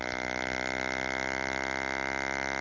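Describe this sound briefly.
Big-bore (3/4-inch), short-stroke CO2 model engine running on compressed gas.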